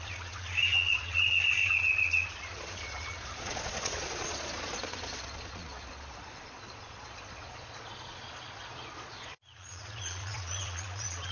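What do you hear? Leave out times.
Small birds chirping and calling, with quick runs of high notes, over a steady low hum.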